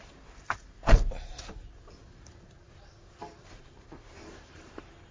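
Knocks and clicks from a safari vehicle's interior being handled, with one heavy thump from the vehicle body about a second in, and a few lighter clicks around it.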